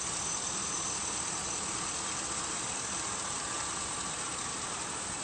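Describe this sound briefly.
Chevrolet truck's engine idling steadily.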